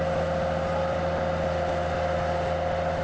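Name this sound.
tractor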